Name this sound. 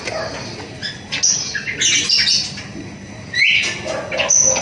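lovebird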